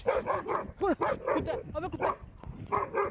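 A person faking a dog's barking: a rapid run of loud barks and yelps, a short pause, then a few more barks near the end.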